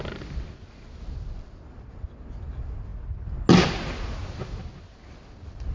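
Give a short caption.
Professional F3 fireworks (a Sunglow Strobe effect) firing.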